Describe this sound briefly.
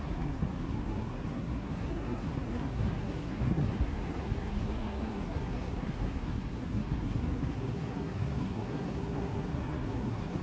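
Ocean surf breaking close to shore and whitewash rushing up the sand, a steady wash with swells of rumble as waves break, with wind buffeting the microphone.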